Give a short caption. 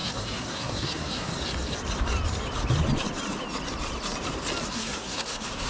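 Slack pot line being wound in on a hand dive reel: steady rubbing and scraping of rope with many rapid small clicks.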